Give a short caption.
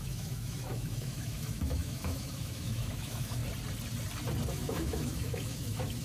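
Stir-frying in steel woks over high gas flames: a metal ladle clanks and scrapes against the woks as noodles and vegetables are stirred and tossed, with several sharp knocks and frying sizzle over a steady low rumble.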